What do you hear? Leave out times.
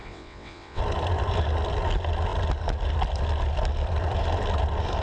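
Wind buffeting and road rumble on a handlebar-mounted camera on a road bike climbing.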